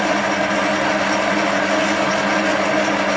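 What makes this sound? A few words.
electric motor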